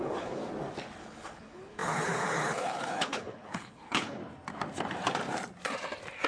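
A burst of TV static hiss for about two seconds, then skateboard wheels rolling, with sharp clacks from the board's pops and landings.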